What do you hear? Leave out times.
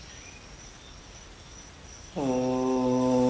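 A man's voice chanting one long held note of a mantra.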